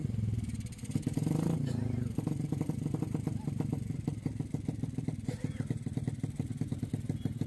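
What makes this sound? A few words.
engine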